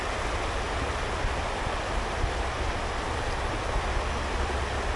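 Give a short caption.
Water rushing steadily over a shallow rocky riffle, a loud, even white-water noise, with a low rumble underneath.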